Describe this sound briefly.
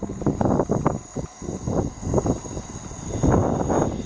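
Gatwick Express Class 387 electric multiple unit pulling out and running away from the platform.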